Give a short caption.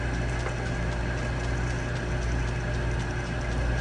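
South Bend metal lathe running steadily while a letter F twist drill in the tailstock is fed into the spinning steel bar stock, drilling the riser for tapping. The sound is a steady mechanical hum with faint gear ticking.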